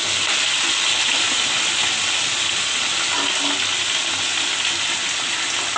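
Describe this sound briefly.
Chunks of onion and capsicum sizzling in hot oil in an iron karahi. The hiss starts loud as they go in and slowly dies down, with an occasional small crackle.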